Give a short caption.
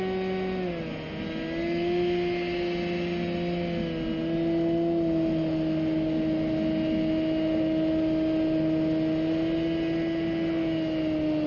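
Engine of a powered paraglider flying overhead, heard from the ground as a steady pitched buzz.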